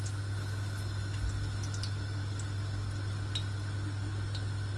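Sugar going into hot ghee in a cooking pot: a faint steady hiss over a steady low hum, with a few light ticks every second or so.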